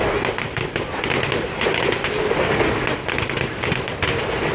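Fireworks display: an irregular run of sharp pops and bangs, some coming in quick clusters, from aerial shells bursting.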